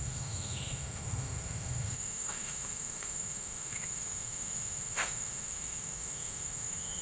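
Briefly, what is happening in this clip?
Insects, crickets or cicadas, droning in a steady high-pitched chorus over a wetland rice field.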